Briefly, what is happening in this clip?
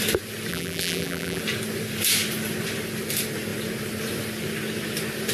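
A steady low hum, with short crinkles of aluminium foil every so often as hands drop crumbled raw ground beef onto it.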